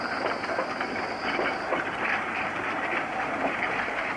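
Narrow-gauge (750 mm) train rolling along the track: a steady rumble with many irregular clicks and knocks from wheels and wagons. A faint high whine fades out about two seconds in.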